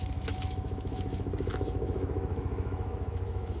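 2010 Chevrolet Camaro idling, a low, steady, evenly pulsing engine rumble, with a few light taps scattered over it.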